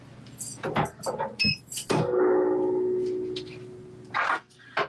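Diamond Driver 15×15 clamshell heat press being pulled shut: a few clicks, then a loud metal clunk about two seconds in whose ringing tone fades away over about two seconds, and two more knocks near the end.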